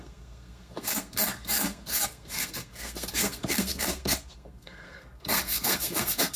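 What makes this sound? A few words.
pen on paper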